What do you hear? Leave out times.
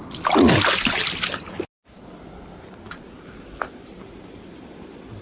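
Water running steadily at a spillway.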